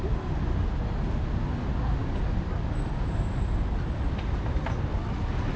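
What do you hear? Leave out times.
Steady road traffic from cars moving along a busy city street, a continuous low rumble with vehicles passing close by.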